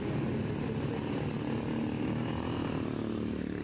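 Roadside traffic noise, led by a nearby motor vehicle engine's steady low rumble.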